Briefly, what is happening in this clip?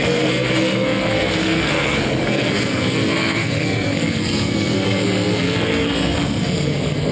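Supermodified race car engines running on the oval, their pitch rising and falling over and over as they go past.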